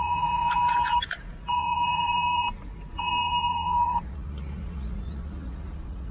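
Smartphone emergency alert tone for an air-raid (missile alert) drill: a steady, high-pitched two-tone beep sounding once long and then twice shorter, with half-second gaps. It is followed by a low steady rumble.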